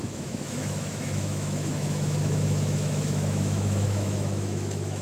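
Open canal tour boat's motor running with a steady low hum as the boat cruises, swelling louder through the middle and easing near the end.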